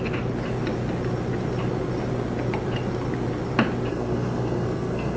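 Small, light metallic clicks from fingers working the click on a clock's mainspring great wheel, held in a loop-end mainspring winder, as the wound spring is readied to be let down. The clicks come irregularly; the two sharpest are just after the start and about three and a half seconds in.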